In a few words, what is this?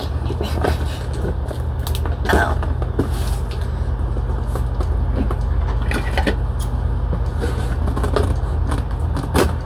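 clicks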